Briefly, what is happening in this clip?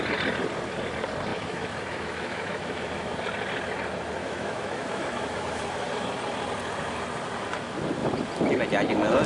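Diesel engines of a passing loaded container barge running steadily, over the rush of water along its hull.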